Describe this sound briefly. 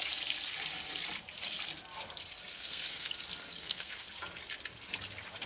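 Water from a garden hose spraying against a truck's wheel and chassis.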